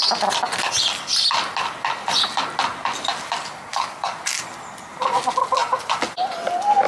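Hens pecking at food, a quick irregular run of sharp taps, then from about halfway through a string of short clucks and a longer, drawn-out cluck near the end.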